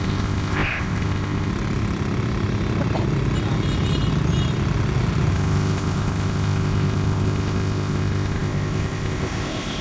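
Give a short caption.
Steady engine and road noise of motorbikes and cars in city traffic, heard from a moving motorbike.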